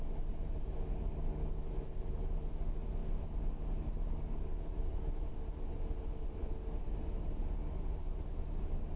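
Single-engine piston light aircraft's engine and propeller drone heard from inside the cockpit: a loud, steady hum with even low tones under airflow noise.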